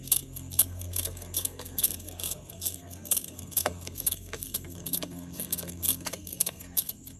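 Hand-held trigger spray bottle squirting water in quick repeated pumps, about three or four short hissing squirts a second, misting a caged hill myna to bathe it.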